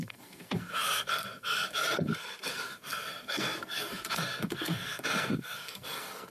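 A person breathing hard in quick, uneven gasps and pants, with a few sharp clicks.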